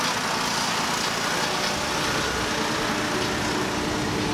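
Car engines running steadily, heard as an unchanging mix of engine sound and outdoor noise with a faint steady hum.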